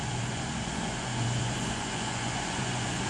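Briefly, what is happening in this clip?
CrossCountry Class 221 Super Voyager diesel-electric unit pulling slowly into the platform, its underfloor diesel engines giving a steady low drone that grows a little louder as the train draws near.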